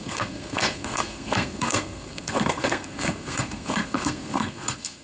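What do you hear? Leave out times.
Homemade rebar matchlock lock on a steel lock plate, clicking and clacking as its trigger lever is worked over and over.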